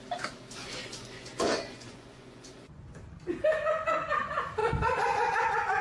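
A woman laughing in quick repeated bursts, starting about halfway through. Before it, a few soft clicks and knocks.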